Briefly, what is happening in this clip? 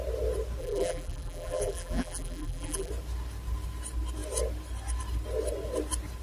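A small electric fan running faintly.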